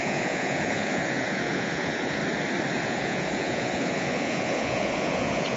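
Steady rushing of a low river waterfall cascading over rocks.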